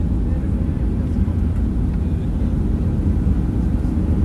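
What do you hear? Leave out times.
Jet airliner cabin noise on final approach: a steady low rumble of engines and airflow heard from inside the cabin.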